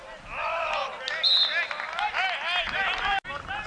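Several voices shouting and calling out during a lacrosse game, with a few sharp knocks among them. The sound cuts out for an instant near the end.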